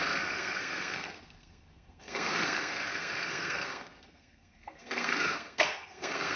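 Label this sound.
serger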